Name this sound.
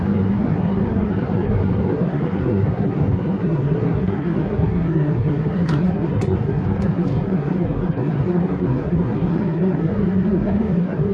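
machine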